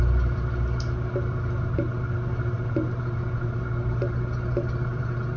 bathroom ambient
The sound of a bathroom: a fan and dripping water.
fan, bathroom, sink, drip, leaking, water, faucet, tap, leaky